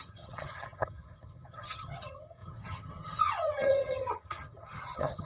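Husky puppy whining. A short whimper comes about two seconds in, then one long whine a little after three seconds that drops in pitch and then holds. A few soft clicks and scuffs come earlier.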